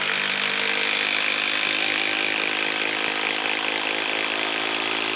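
Hilti SID 4-A22 cordless impact driver on its top speed driving a long screw into a wooden log. It runs steadily under load, its impact mechanism hammering throughout.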